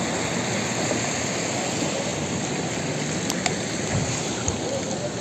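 Steady rushing of rough sea surf and wind on the shore, with a few faint clicks near the end.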